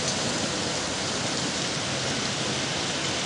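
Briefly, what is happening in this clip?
Rain falling steadily, an even hiss with a few sharp ticks scattered through it.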